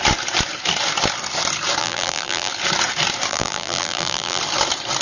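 Hand-cranked rotary egg beater beating two eggs in a bowl: a steady, fast metallic clatter of the gears and whirling beaters, with a few sharper knocks of the beaters against the bowl.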